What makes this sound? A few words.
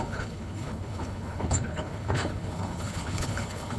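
truck engine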